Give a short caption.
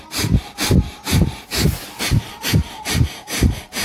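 Bhastrika (bellows breath).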